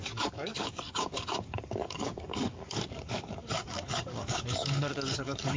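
Farrier's rasp filing a horse's hoof in quick, even strokes, about three a second, easing off near the end.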